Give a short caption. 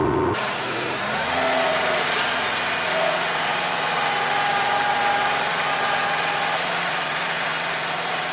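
Caterpillar 247B compact track loader's turbo diesel engine: three short high beeps from the dash as the key is turned.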